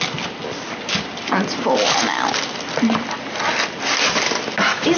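Tissue paper rustling and crinkling as hands dig through the wrapping in a cardboard shoebox, with a sharp tap about a second in.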